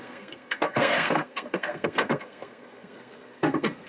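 Handling noise as a plastic storage bin is slid and lifted off a wooden step: a scrape about a second in, then a series of short knocks and clicks, with a last cluster near the end. A faint steady hum runs underneath.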